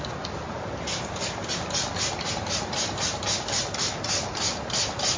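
Shaker of Magicals watercolour powder being shaken over paper: a faint, rhythmic swishing, about four shakes a second, starting about a second in.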